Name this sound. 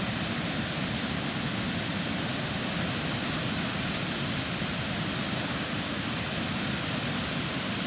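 rushing water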